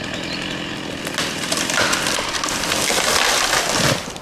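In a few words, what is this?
chainsaw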